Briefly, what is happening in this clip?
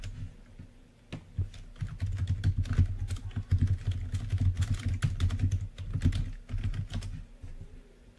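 Typing on a computer keyboard.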